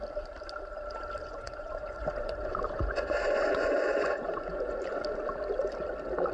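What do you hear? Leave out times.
Boat motor running, heard underwater: a steady hum of several fixed tones that switches abruptly between loud and quieter stretches several times, with faint clicks in the quieter stretches.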